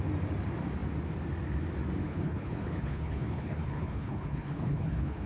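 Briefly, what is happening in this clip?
Busy street traffic: cars, motor scooters and a tuk-tuk passing close by with a steady mix of engine and tyre noise.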